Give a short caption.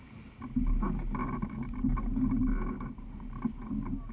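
Irregular knocks, bumps and water sloshing as people shift in an inflatable boat and handle its engine frame while the engine is off.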